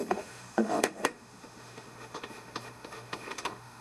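Metal clinks and rattles of a spark plug socket and the just-removed spark plug being handled, with sharp clicks at the start and about a second in, then lighter clicking that stops near the end.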